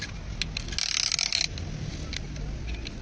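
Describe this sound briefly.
Light metallic clicks and handling noises as a piston and its rings are worked at a cylinder bore of an Isuzu 4JB1 diesel block.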